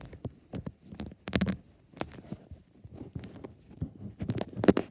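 Irregular soft thumps and knocks of a phone being handled and carried about, with footsteps.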